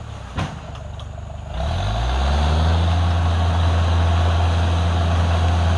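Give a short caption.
Dresser 100G crawler track loader's engine running.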